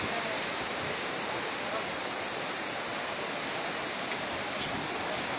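A swollen river in spate, fast turbulent floodwater rushing with a steady, even noise.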